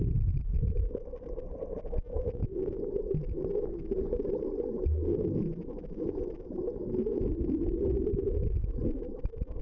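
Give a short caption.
Muffled underwater sound from a submerged waterproof camera: a steady low rumble of seawater moving past the housing, with bubbles.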